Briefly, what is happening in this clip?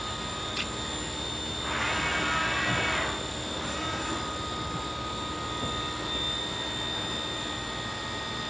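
Haas vertical CNC mill starting its machining program: a few sharp clicks.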